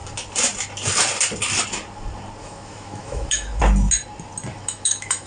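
Teaspoon stirring a marinade in a small ceramic cup, clinking quickly and regularly against the cup's sides from about four and a half seconds in. Before that come a few short scraping sounds and a dull knock.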